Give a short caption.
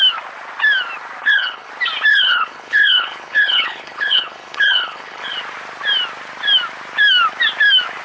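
Gulls calling over and over.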